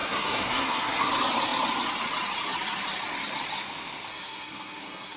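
Triaxle coach passing close and pulling away, its engine and tyre noise loudest at first and fading steadily over the next few seconds.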